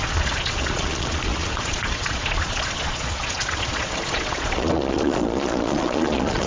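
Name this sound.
thunderstorm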